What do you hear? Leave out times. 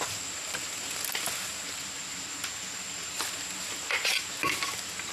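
Steady high insect buzz of the forest, with dry leaf litter and twigs rustling and crackling as a person crouches, reaches for and picks a mushroom from the forest floor.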